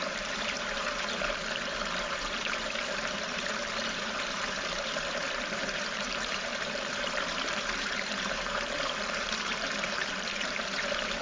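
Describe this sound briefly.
Steady, unbroken running-water ambience like a flowing stream. It is a masking track with subliminal affirmations embedded beneath it.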